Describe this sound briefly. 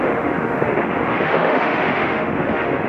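Wind buffeting the microphone of a camera on a paraglider in flight: a steady rush of airflow noise.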